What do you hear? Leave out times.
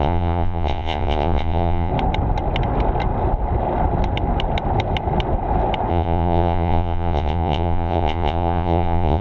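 Muffled, steady wind and rolling noise from a bicycle ride, picked up by a GoPro camera mounted on the moving bike, with many small clicks and rattles throughout.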